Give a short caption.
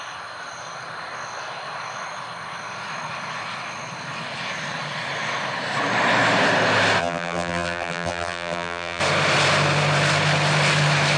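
ATR 72-600 twin-turboprop on the runway, its propellers and engines droning.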